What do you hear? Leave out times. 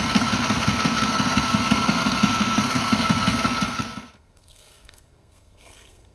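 Sewing machine stitching a double hem in heavy marine fabric.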